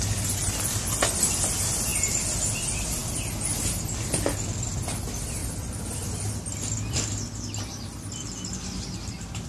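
Outdoor background noise: a steady low hum with faint bird chirps and a few light clicks.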